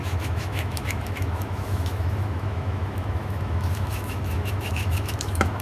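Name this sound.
knife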